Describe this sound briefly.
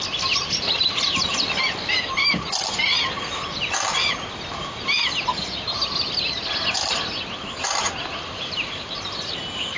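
A busy chorus of wild birds chirping and calling over one another in riverside forest, with four short, sharp, crackling bursts standing out as the loudest sounds.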